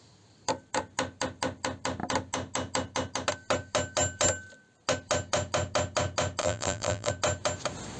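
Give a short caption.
Small hammer tapping a pin in a pocket knife's frame against a metal block to peen it over.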